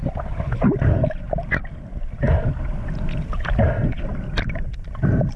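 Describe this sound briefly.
Water gurgling and sloshing around a camera held at or just below the surface while a snorkeler swims, with many irregular crackles and splashes.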